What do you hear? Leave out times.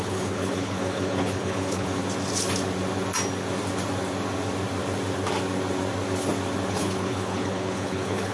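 A steady, unchanging machine hum with a low pitched drone, with a few light clicks and taps scattered through it.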